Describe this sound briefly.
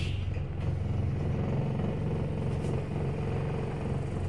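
Cabin sound of Arriva London bus SLS24 on the move: the engine drones low and steady.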